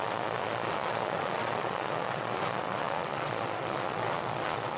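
Piston engines and propellers of a taxiing twin-engined de Havilland Devon, a steady drone.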